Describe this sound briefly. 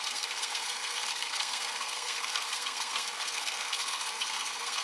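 Metal lathe running while a boring bar cuts the bore of a steam engine cylinder casting, with a steady high whine.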